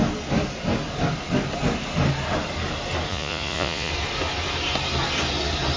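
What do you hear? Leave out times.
Southern Railway steam locomotive working slowly past the platform.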